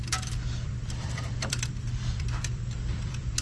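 Irregular light metallic clicks and clinks as a new shock absorber is pushed and worked onto its mounting on a truck's front suspension, the sharpest just before the end, over a steady low hum.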